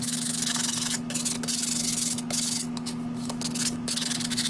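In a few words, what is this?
sandpaper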